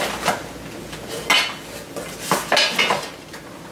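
A few sharp clicks and clatters of a small cardboard box and the plastic items inside it being handled and opened, the loudest about one and a half seconds in.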